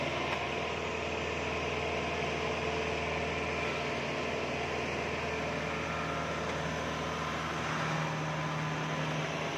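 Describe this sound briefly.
Rice combine harvester's engine running steadily, a constant low drone heard from the operator's platform.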